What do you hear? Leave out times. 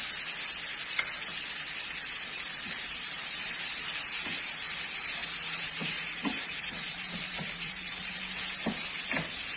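Ground beef and pine nut filling sizzling steadily in a frying pan while a wooden spatula stirs it, knocking and scraping against the pan now and then.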